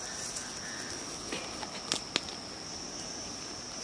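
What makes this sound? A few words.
insect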